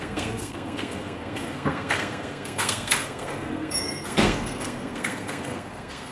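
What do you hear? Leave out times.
Kitchen work sounds: scattered clicks and knocks of utensils and containers being handled over a steady background hum.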